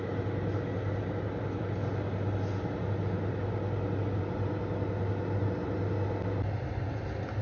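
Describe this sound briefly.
Electric kitchen appliances running: a steady electrical hum under an even rushing noise.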